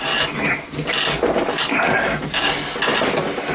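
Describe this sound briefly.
Hand tap wrench turning a tap in stainless steel at a bench vise, with irregular metal clicks, clinks and scrapes of the tools being handled.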